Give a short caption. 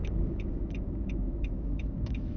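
Car cabin noise, a steady low rumble of engine and tyres while driving.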